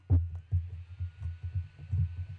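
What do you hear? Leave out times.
Repeated irregular low thumps and bumps from a paint jar being handled and wiped against the tabletop as its rim is cleaned.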